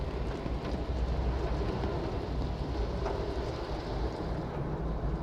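Water spraying onto a car's windshield and body in a car wash, heard from inside the car as a steady rushing hiss over a low rumble.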